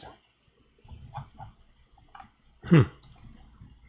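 A few scattered soft clicks from a computer mouse and keyboard at a desk, starting about a second in, with a short spoken 'hmm' about three seconds in.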